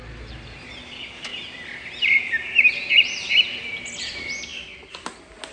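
A small bird chirping: a quick run of high, arched chirps and trills starting about one and a half seconds in and lasting a couple of seconds, over background noise, with a few faint clicks near the end.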